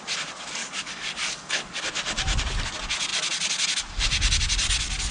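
The scouring side of a kitchen sponge scrubbing surface rust off a motorcycle's exhaust header pipe soaked in WD-40: a rough, scratchy rubbing that gets louder about two seconds in.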